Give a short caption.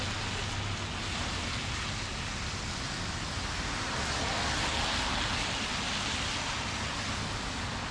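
Heavy rain on a city street: a steady hiss mixed with the low rumble of passing traffic on the wet road.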